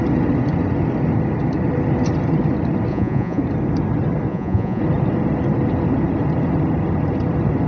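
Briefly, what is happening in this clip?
Steady engine and airflow noise heard inside the cabin of an Airbus A319 on final approach: an even low drone with a constant hum running through it.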